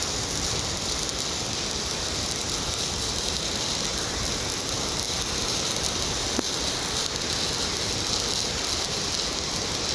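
Steady crackling sizzle of a stick (SMAW) welding arc as the electrode burns along a carbon steel pipe joint.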